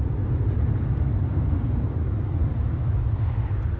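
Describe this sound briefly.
Jet engine noise from an Airbus A320 rolling down the runway after touchdown, with a steady low rumble underneath.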